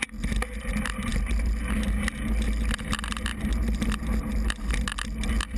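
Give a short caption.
Steady low rumble of wind and riding noise on a GoPro camera mounted on a mountain bike, with frequent small knocks and rattles as the bike rolls over a dirt singletrack trail.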